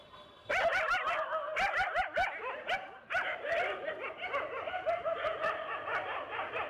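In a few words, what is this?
dog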